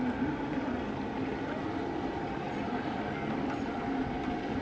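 Chicken pieces deep-frying in a large steel kadai of hot oil, sizzling steadily.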